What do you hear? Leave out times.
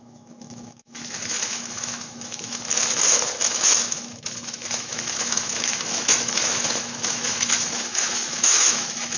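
Paper crinkling and rustling under a raw lamb shoulder as the meat is lifted and turned over on it.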